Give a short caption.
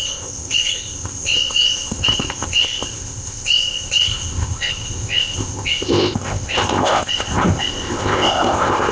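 Outdoor woodland sound.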